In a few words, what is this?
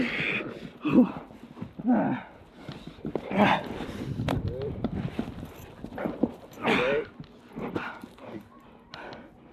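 dog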